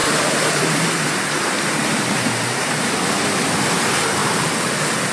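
A new Land Rover Defender's engine running steadily at low revs as it wades through deep muddy water, with a steady churning and splashing of water throughout.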